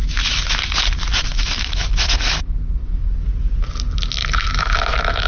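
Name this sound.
tea bag packet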